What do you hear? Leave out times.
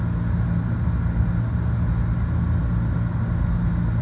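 Steady low machine hum running evenly, with nothing else standing out.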